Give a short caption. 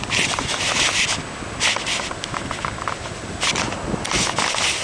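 Handling noise from a handheld camera brushing against cloth: rustling and rubbing in several bursts.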